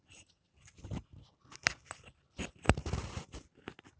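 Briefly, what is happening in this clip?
A metal spoon scraping and knocking against an aluminium handi as chicken and potatoes are spread into a biryani layer.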